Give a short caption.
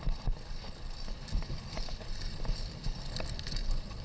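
Commencal mountain bike ridden over a bumpy dirt single track: low tyre rumble with frequent knocks and rattles as the bike hits bumps.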